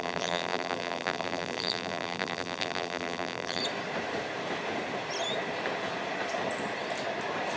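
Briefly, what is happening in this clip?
Indian Pacific passenger train's stainless-steel carriages rolling steadily past on the track, a continuous rumble of wheels on rail.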